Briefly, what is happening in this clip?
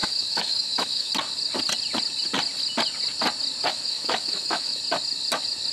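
A steady, high-pitched chorus of insects.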